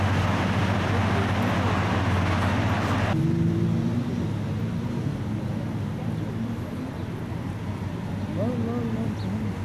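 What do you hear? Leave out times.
Steady city road traffic, a continuous rumble and hiss of passing vehicles.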